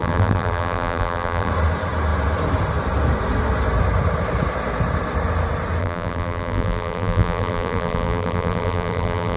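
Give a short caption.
Diesel engine of a 2006 Mercedes-Benz Actros vacuum truck running steadily while the tipped-up debris body is lowered.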